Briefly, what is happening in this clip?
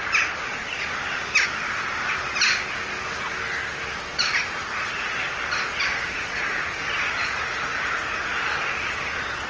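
Short, sharp bird calls, a dozen or so at irregular intervals, over a steady background hiss.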